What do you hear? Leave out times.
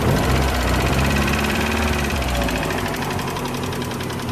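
1995 Mazda Miata 1.8-litre DOHC four-cylinder idling with a fast, even ticking knock in time with the engine, which the owner takes for either severe lifter tick or rod knock.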